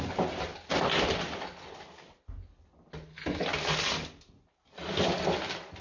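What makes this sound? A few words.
ice cubes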